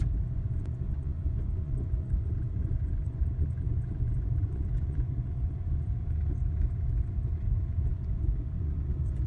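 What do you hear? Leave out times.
Car cabin noise while driving on a dirt road: a loud, steady, deep rumble of tyres and engine.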